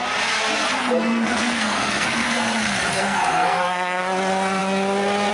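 Hillclimb race car engine running hard at high revs with tyres squealing. The engine note wavers up and down, then holds steady for the last couple of seconds.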